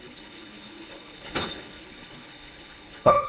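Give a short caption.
Onions and chilli powder frying in oil in a metal pot, a steady sizzle, stirred with a perforated metal ladle.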